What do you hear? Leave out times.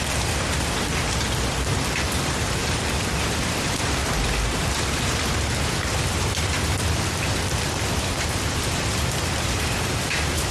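Steady rain falling on leaves, with scattered sharper drop hits standing out from the even hiss.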